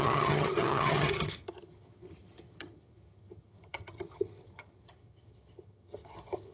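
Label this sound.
overlocker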